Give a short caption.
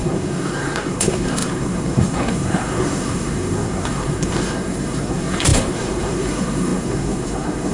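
Aquarium filter or pump running: a steady low hum with faint trickling water.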